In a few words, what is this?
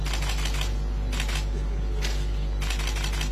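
camera shutter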